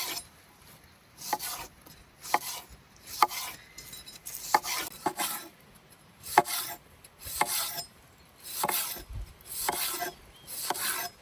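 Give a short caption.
Large knife chopping tomato and onion on a wooden cutting board.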